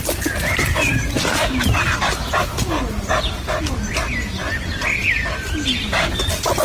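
A dog whining in short, wavering high calls at a squirrel it has chased up a tree, among many sharp clicks.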